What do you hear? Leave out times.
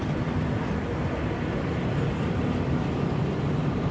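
Passenger coaches of a train rolling past at close range: a steady rumble and clatter of wheels on rail.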